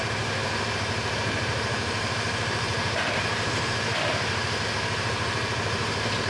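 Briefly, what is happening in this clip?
V200 twin-engine diesel-hydraulic locomotive running slowly with a steady low engine hum.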